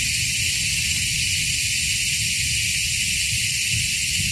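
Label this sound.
insects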